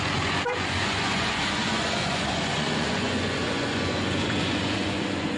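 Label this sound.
truck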